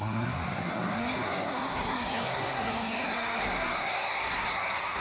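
Jeep Grand Cherokee ZJ engine revving up over about a second and a half, then held at high revs as the 4x4 drives hard through deep snow.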